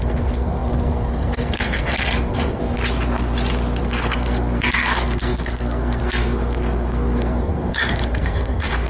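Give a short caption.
Rice Krispie treats being cut with a plastic cookie cutter and the scraps torn off: scattered soft crunches, tears and light taps on the mat, over a steady low hum.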